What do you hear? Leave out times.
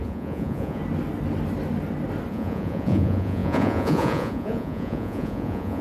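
A steady low machine hum.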